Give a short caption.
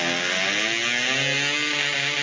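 PAW .55 model diesel engine running on its propeller just after being cleared of a deliberate flooding: the revs dip.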